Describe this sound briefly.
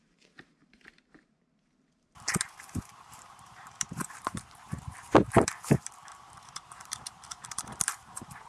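Hard plastic clicks and knocks as side brushes are handled and pressed onto the underside of a Proscenic 850T robot vacuum.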